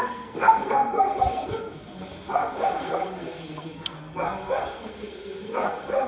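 A dog barking and whining in about four short bouts, the pitch falling within each.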